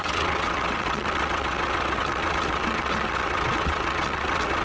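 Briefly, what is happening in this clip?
Tractor engine idling steadily with a regular knock.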